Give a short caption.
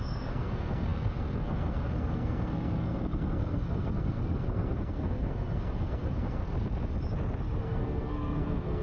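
Steady noise of a vehicle on the move, engine, road and wind blended together, running on without a break.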